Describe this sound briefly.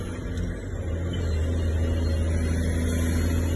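Peterbilt 379 semi truck's diesel engine, heard from inside the cab, pulling a heavy load.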